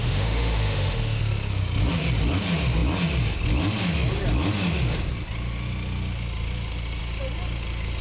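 Benelli 502 TRK's parallel-twin engine idling, revved several times in quick succession about two seconds in, then settling back to a steady idle.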